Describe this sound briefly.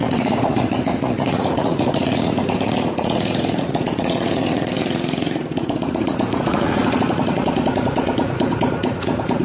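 110cc motorcycle engine of a homemade three-wheeler running with rapid firing pulses.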